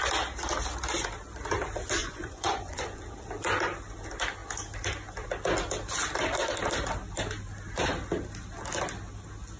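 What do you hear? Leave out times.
Maine Coon cat's claws scratching and catching on a sisal scratching post: irregular runs of quick scratchy clicks, in bursts.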